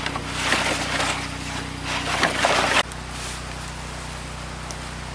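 A motor running steadily, with irregular bursts of hissing noise over it that stop abruptly a little under three seconds in.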